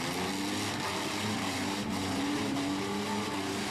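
Several demolition-derby van engines revving hard at once, their pitch rising and falling over a steady din.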